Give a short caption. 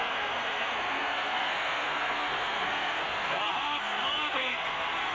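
Hockey arena crowd cheering and applauding, a dense steady roar of many voices.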